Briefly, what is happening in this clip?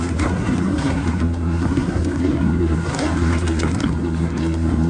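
A small engine running at a steady speed, with water noise and light knocks over it.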